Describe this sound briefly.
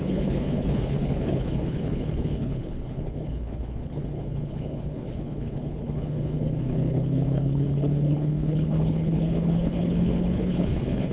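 Subaru WRX's turbocharged flat-four engine driven hard on a race track, heard from inside the cabin.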